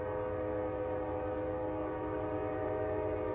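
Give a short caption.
Locomotive air horn sounding a chord in a series of blasts.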